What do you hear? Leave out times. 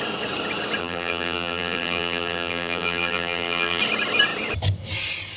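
Stainless stovetop whistling kettle whistling steadily at the boil, a high shrill whistle over a hiss of steam.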